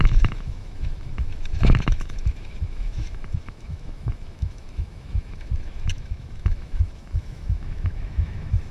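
Mountain bike rolling over a dirt trail, heard through a handlebar-mounted camera: a low rumble of constant bumps and rattles from the bike, with one hard jolt about one and a half seconds in.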